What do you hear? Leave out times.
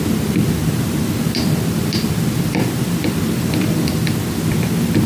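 Scattered small, sharp clicks and ticks of soldering tools against a circuit board while desoldering a mouse-button switch.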